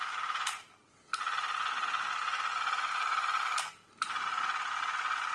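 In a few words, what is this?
movie camera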